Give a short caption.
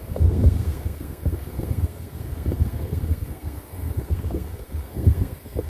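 Wind buffeting the microphone.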